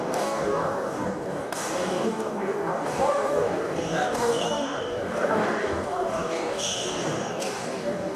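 Badminton racket strikes on a shuttlecock, a few sharp hits about a second apart in the first half, echoing in a large gym hall, with voices around them.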